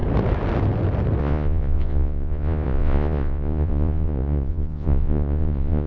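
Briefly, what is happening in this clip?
Wind buffeting a helmet-mounted action camera's microphone on a fast mountain-bike descent, a loud steady rumble, broken by frequent knocks and rattles of the bike and tyres over rough dirt.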